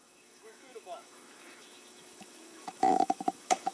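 Low, quiet background for about three seconds, then a short, loud burst of a person's voice about three seconds in, followed by a few sharp clicks near the end.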